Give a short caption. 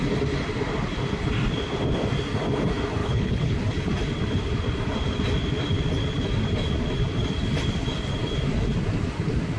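Indian Railways express passenger coach running on the rails, heard from the open door: a steady rumble with wheels clattering over the rail joints.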